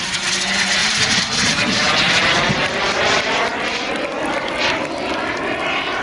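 Giant-scale radio-controlled Tornado jet's turbine engine running as the model flies past overhead: a steady loud rush whose tone sweeps up and down with the pass.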